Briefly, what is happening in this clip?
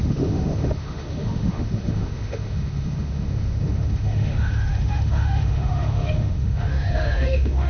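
Steady low rumble with people talking in the background.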